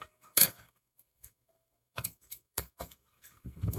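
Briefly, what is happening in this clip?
Plastic housing of a steam iron being pried and worked loose from its metal soleplate: scattered clicks and knocks of plastic.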